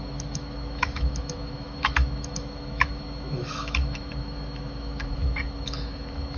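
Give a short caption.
Sparse clicks of a computer mouse and keyboard at irregular intervals, often in close pairs, over a faint steady electrical hum.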